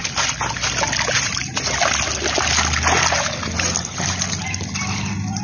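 Shallow seawater splashing and trickling as a plastic basket of freshly dug clams is swished in the shallows at the water's edge, with many small clicks. A low steady hum comes in about two seconds in.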